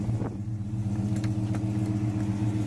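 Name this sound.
engine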